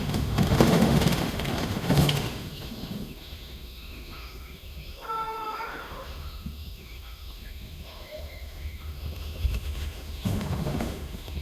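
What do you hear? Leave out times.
Caged quail fluttering and scuffling in alarm, startled by the light.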